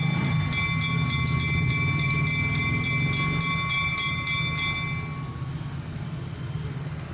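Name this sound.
scissors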